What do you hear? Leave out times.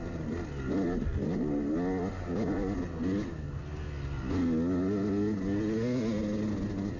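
Yamaha YZ250X two-stroke single-cylinder dirt bike engine revving up and down continually under the rider's throttle on a rough trail, its pitch rising and falling with each blip.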